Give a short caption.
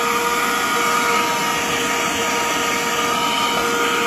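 Brigii handheld cordless mini vacuum running steadily, a motor whine over the rush of air through the nozzle.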